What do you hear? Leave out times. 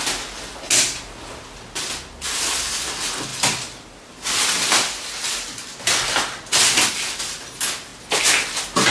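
Plastic wrapping rustling and scissors snipping as a new folding wagon is unpacked, with irregular clicks and clacks of its metal frame and plastic wheels being handled.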